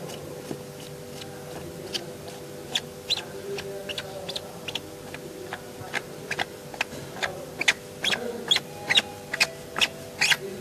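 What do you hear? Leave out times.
Spin-on diesel fuel filter being turned by hand: irregular short squeaks and clicks from the canister and its seal, coming more and more often.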